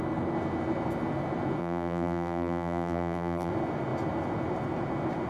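Steady cabin roar inside a Boeing 737-800 in its climb after takeoff: the drone of its CFM56 turbofan engines and rushing air, with a thin steady whine over it.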